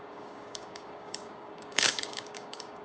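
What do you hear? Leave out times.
Plastic packaging crinkling with small scattered clicks as a bagged earring is unwrapped.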